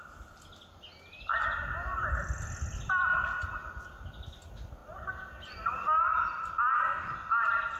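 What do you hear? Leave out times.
Fire-brigade van's roof loudspeaker broadcasting a coronavirus warning announcement: an amplified voice in short phrases, tinny and narrow-sounding.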